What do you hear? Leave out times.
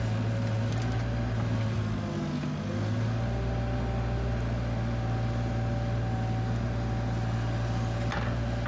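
Bobcat mini excavator's diesel engine running steadily while digging.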